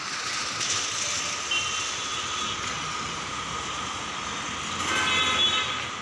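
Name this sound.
traffic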